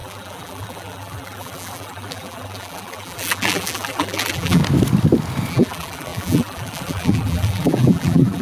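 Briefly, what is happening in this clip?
Hands firming potting compost around a cyclamen in a plastic planter: scattered crackles, clicks and rustles of soil and of the pot being handled.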